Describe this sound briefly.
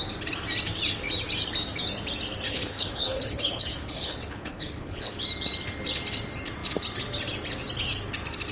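Caged Eurasian siskin singing.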